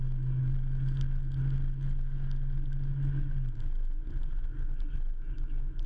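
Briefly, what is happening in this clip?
Ford F-150 pickup driving on a snow-covered road, heard from a camera mounted on its hood: a steady low rumble of engine and tyre noise, with the engine hum shifting in pitch several times as the truck's speed changes.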